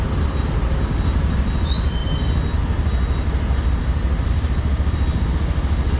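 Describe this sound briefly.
Small commuter motorcycle engine running at low speed in dense, crawling motorbike traffic: a steady low rumble mixed with the engines of the bikes around it.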